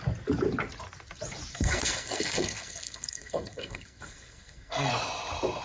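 Light water lapping against a small boat's hull, with scattered small clicks and knocks and one sharper knock about two seconds in. A short burst of noise comes about five seconds in.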